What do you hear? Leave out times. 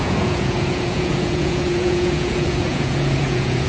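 Steady city traffic noise: an even rush of passing vehicles with a faint low hum that comes and goes.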